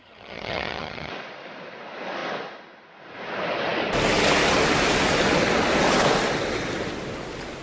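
Ocean surf: waves washing in as slow swells of rushing noise, with a louder wave about three and a half seconds in that slowly fades away.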